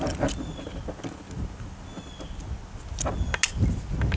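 Scattered small clicks and clinks of pliers and a metal hose fitting being handled on a plastic workbench, with one sharp click about three and a half seconds in.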